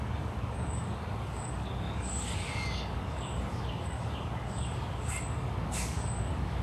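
Outdoor ambience: a steady low rumble with faint bird calls, a run of short falling notes through the middle.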